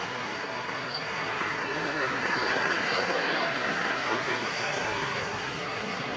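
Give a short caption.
Steady city street traffic.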